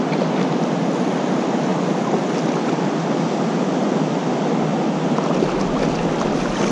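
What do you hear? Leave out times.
Fast-flowing river current rushing and burbling steadily over a rocky bed, heard close up from mid-stream.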